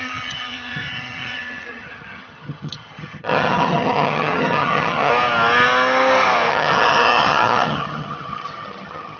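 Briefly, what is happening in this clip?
Snowmobile and snowbike engines running at high revs through powder, in several cuts.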